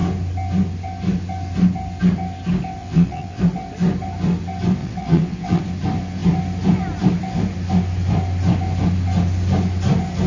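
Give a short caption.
Level crossing alarm ringing with a steady pulsing as the C58 steam locomotive approaches, the pulses growing louder as it nears.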